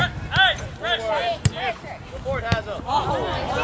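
Players' voices calling out in short shouts on an outdoor soccer pitch, with two sharp thuds of a soccer ball being kicked, one a little before halfway and one about two-thirds of the way in.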